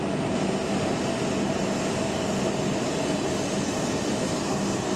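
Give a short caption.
Tohoku Shinkansen train running at a platform, with a steady loud rolling noise and motor hum.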